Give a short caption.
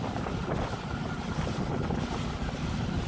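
Small speedboat under way on open water: wind buffeting the microphone and water rushing and slapping against the hull, over an outboard motor running.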